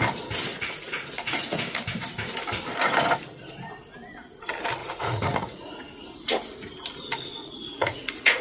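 Nylon rope being handled and knotted while rigging plastic chicken feeders: quick runs of rustling and clicking, a short lull, then more rustling with a few sharp clicks near the end.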